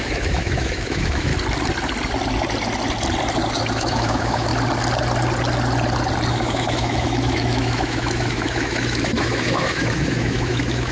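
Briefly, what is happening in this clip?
Running water trickling steadily, as from a stream, with a faint steady low hum underneath and a few small ticks.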